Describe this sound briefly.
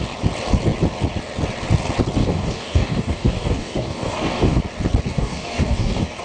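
Wind rushing and buffeting through the open window of an old-type passenger coach running at speed, loud and unsteady throughout.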